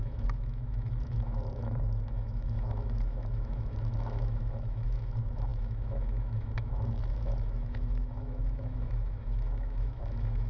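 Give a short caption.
Porsche 997 on the move, heard from inside the cabin: a steady low drone of its flat-six engine mixed with tyre noise on a wet road, with a few faint clicks.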